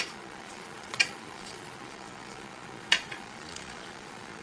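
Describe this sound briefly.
Handling clicks from an electric duck call's plastic speaker housing and its cable plugs: three short sharp clicks.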